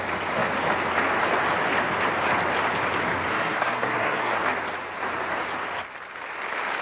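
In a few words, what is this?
audience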